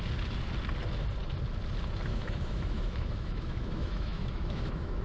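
Steady wind rumble on the microphone of a moving bike-mounted camera, with a hiss of gravel-bike tyres rolling over the trail.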